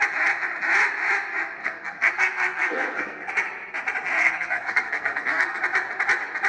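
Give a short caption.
Hand-held duck call blown in a competition calling routine, imitating live ducks: a near-continuous run of loud, rapid quacks and chatter.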